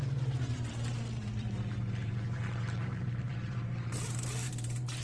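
A propeller plane flying past low, its pitch falling as it goes by, over a motorcycle engine running steadily at road speed. A short burst of hiss comes about two thirds of the way in.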